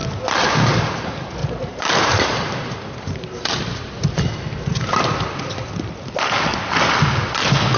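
Badminton rally: rackets striking the shuttlecock in about six sharp hits, roughly one to one and a half seconds apart, with the players' feet thudding on the court between shots.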